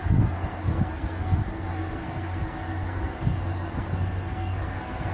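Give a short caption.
Kominato Railway diesel railcar's engine running with a steady low drone and a few held tones as the train moves off across the fields.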